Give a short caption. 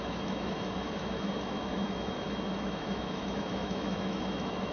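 Steady mechanical hum from a train standing idle at a station.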